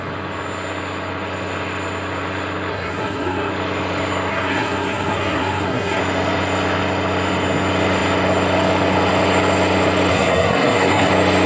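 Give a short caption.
Case IH 535 Quadtrac tractor's diesel engine working under load as it pulls a 40-foot Great Plains 4000 TC Turbo-Chopper through the soil, a steady engine hum with a thin high whine. It grows steadily louder as the tractor comes closer.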